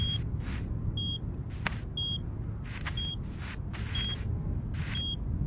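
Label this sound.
metal detector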